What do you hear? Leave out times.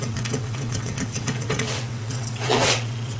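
Small metallic clicks and scrapes of the globe-holder screws on a ceiling fan's light fitting being loosened.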